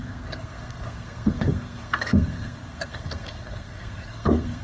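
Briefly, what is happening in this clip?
Six or so sharp knocks and clunks, spaced unevenly, as a hand works at a car's refitted rear wheel and tyre.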